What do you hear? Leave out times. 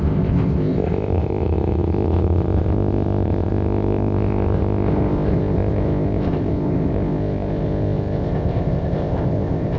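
Yamaha scooter engine running under way at cruising speed, with wind rushing over the microphone. Its pitch steps and glides to a new note several times as the throttle changes.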